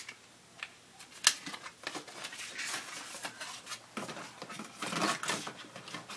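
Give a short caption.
Hands handling an iPad 2 box and its packaging: scattered light taps and clicks of cardboard.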